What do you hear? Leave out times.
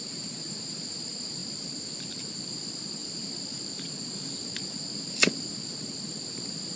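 Insects droning steadily in the forest, a faint high-pitched chorus on two even pitches.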